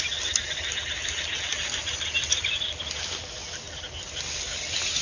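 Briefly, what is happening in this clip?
Outdoor field ambience: insects trilling steadily, with scattered crackles and rustles of dry cut straw as someone walks through it.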